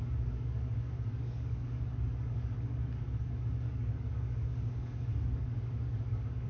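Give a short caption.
A steady low rumble runs throughout.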